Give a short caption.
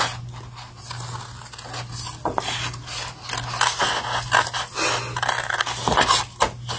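Small fine-pointed craft scissors snipping through patterned paper in short, irregular cuts.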